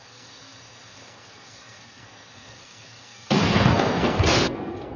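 A homemade black-powder cannon's fuse hissing steadily for about three and a half seconds, then the cannon firing with a loud blast that lasts about a second and fades out.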